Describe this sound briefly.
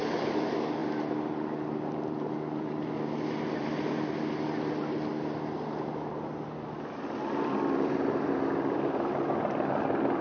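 Wind and open water with the steady hum of motorboat engines running on the water.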